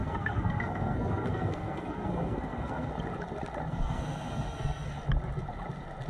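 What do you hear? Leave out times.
Scuba diver's regulator breathing, heard through an underwater camera housing.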